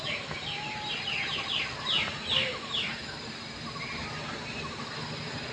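Birds chirping: a quick run of about ten short, falling chirps in the first half, the loudest two around the middle, over fainter repeated notes from another bird.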